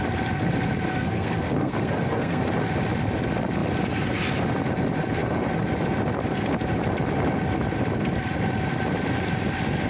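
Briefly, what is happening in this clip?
Engine of the vehicle carrying the phone, running steadily while it travels, with a low rumble of road and wind noise on the microphone and a faint steady whine.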